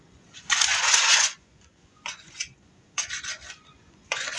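Knife slicing a roll of paneer dough into pieces on a stainless steel tray, the blade scraping on the metal four times; the first scrape, about a second in, is the loudest and longest.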